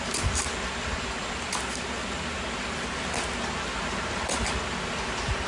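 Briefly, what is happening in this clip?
Utility knife scraping and slicing through packing tape and cardboard on a shipping box, in short, irregular scratches and clicks.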